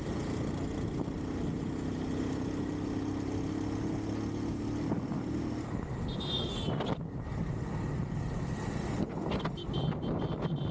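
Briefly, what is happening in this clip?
Bajaj Pulsar 220's single-cylinder engine running under way, with wind rush and road noise on the bike-mounted camera's microphone.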